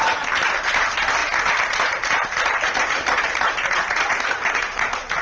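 Audience applauding steadily after a joke's punchline.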